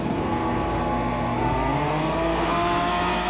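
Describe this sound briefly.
Two-stroke petrol engine of a 1:5-scale FG RC Beetle.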